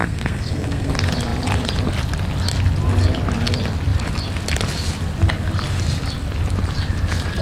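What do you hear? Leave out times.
Several cats chewing and crunching small whole raw fish, with irregular wet clicks and crackles all the way through and a few sharper snaps.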